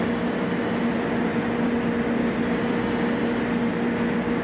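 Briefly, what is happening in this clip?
Thunderbird limited-express electric train humming steadily at the station: a noisy drone carrying two steady low tones.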